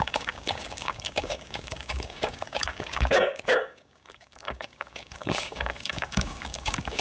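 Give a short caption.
Two dogs eating from a plastic tray: steady chewing and crunching of kibble with small clicks of teeth and muzzles against the tray.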